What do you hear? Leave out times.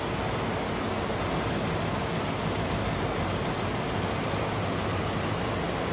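Steady, unbroken machinery noise of an embroidery factory in production, an even rush with a faint low hum underneath.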